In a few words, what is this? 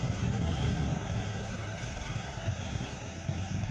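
reaper binder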